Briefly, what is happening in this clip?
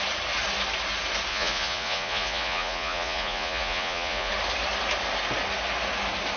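Onions and a freshly added masala paste sizzling steadily in hot mustard oil in a kadhai, with small spatters and a metal spatula stirring through them.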